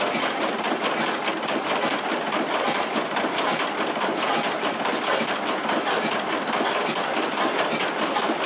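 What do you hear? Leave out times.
Vintage Dutch-made industrial diesel engine running steadily, with a fast, even mechanical clatter from its valve gear and cylinders.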